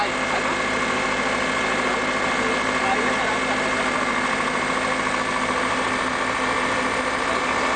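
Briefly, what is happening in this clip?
Engine of the bungee crane idling steadily, a constant hum with a whine that bends slightly in pitch now and then, as the jumper is lowered.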